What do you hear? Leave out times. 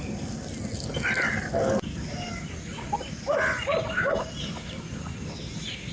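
Birds calling.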